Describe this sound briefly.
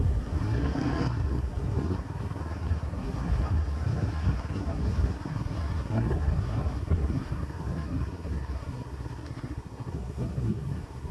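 Motorcycle engine running steadily under load while riding a rough offroad track.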